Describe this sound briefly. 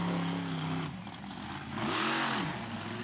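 Bigfoot monster truck's engine revving hard on a run around a dirt course. The pitch falls and climbs as the throttle comes off and goes back on.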